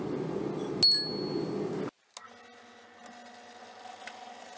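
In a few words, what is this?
hammer and anvil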